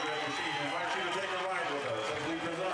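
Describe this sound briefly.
Stadium crowd chatter: many voices talking at once.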